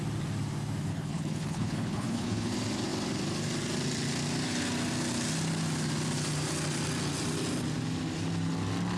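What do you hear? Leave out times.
Engines of several rear-wheel-drive ice-racing cars running hard around the track, their pitch rising and falling as the drivers accelerate and lift through the turns, with more than one engine heard at once.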